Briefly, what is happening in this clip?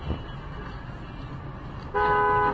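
Steady road noise of a moving vehicle heard from inside.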